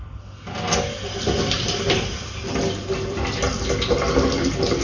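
Tap water running into a stainless steel sink and splashing over a prawn rinsed under the stream by hand. The flow starts about a second in.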